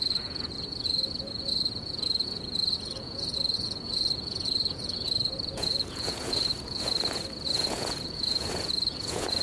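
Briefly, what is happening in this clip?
Crickets chirping steadily in a fast, even pulse, faint night ambience.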